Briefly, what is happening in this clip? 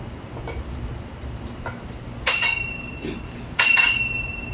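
Metal tongs clinking against an enamel cooking pot: a few light taps.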